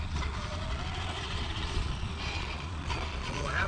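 Electric RC scale rock crawler whirring as its motor and gears drive it up a dirt slope, over a steady low rumble. A voice starts up near the end.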